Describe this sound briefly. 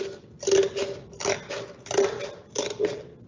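Scissors cutting through a stiff paperboard chip can.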